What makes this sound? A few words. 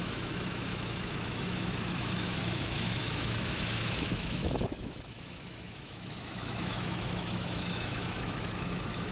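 car engine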